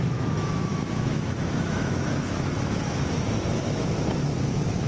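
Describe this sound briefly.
Car engine running steadily close by, a low rumble that starts suddenly and holds level throughout.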